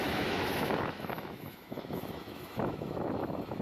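Twin WDM-3A diesel locomotives running light pass close by, loud engine and wheel noise; about a second in it drops away to uneven gusts of wind on the microphone.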